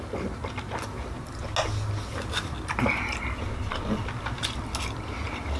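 Eating sounds from a steak meal: chewing, with scattered clicks and scrapes of a knife and fork on ceramic plates and one sharp click about one and a half seconds in.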